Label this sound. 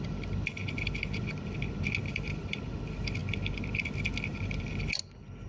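test probe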